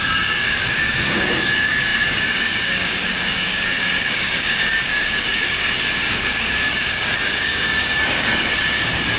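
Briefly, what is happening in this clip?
Hydraulic power unit of a 160-ton scrap metal baler running: the electric motor and pump give a steady high whine over a hiss.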